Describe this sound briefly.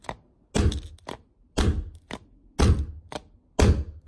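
Steel hammer head striking the cracked glass back of an iPhone 4 in a plastic tray.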